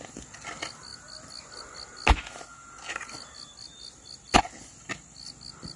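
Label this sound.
chopping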